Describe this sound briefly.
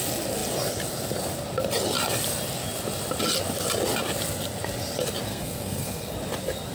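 Slotted metal spoon stirring spice powders into vegetables in an earthen pot, with irregular scrapes and knocks against the pot over a steady sizzle as the masala cooks in the oil.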